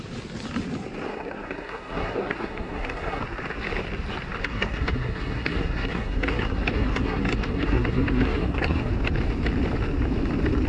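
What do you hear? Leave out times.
A sled sliding fast down a snowy slope.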